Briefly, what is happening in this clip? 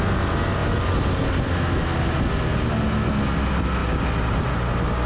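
Engine of a moving road vehicle under way, over steady road and wind noise.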